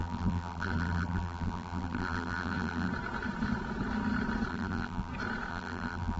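Steady underwater hum of swimming-pool water heard through a submerged microphone, muffled, with a constant low rumble and a higher tone that comes and goes several times.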